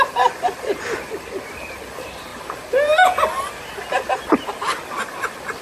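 Short calls and laughter from people, with water splashing and running.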